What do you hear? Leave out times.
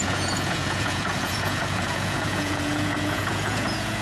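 Heavy diesel engines running steadily: a dump truck tipping a load of soil, joined later by a Mitsubishi BD2J crawler bulldozer working beside it.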